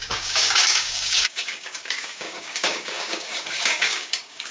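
Cardboard packaging rustling and scraping as small boxes are lifted out of a cardboard mailer and handled, with irregular light taps and knocks of the boxes on the tabletop.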